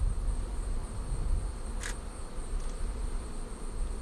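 Honeybees buzzing around active hives, a steady low drone with a thin, steady high-pitched tone over it. A single short click about halfway through.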